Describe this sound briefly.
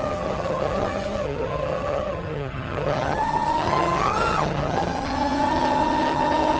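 FPV racing quadcopter's motors and propellers whining, the pitch rising and falling with the throttle.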